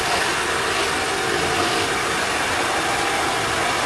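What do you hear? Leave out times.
ILIFE V7S robot vacuum running across a hard floor, its suction motor and brushes making a steady hum with some hiss.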